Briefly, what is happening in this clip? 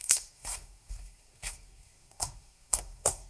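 Hands kneading and stretching slime.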